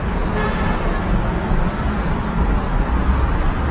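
Steady city street traffic noise: a continuous rumble of cars on the road.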